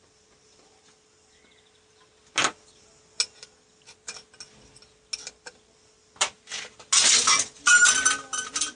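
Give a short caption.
Handling of a CFL bulb's plastic housing as it is pulled apart.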